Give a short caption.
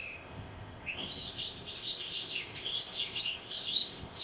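A caged European goldfinch of the 'major' subspecies singing.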